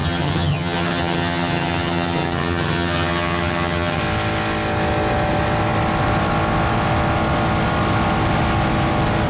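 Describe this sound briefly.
Supercharged big-block Chevy V8 of a hydroplane drag boat at full throttle, heard from onboard.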